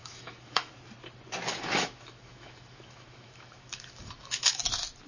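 Close-up mouth sounds of eating: soft chewing and a click, then a tortilla chip bitten with a crunch near the end, the loudest sound.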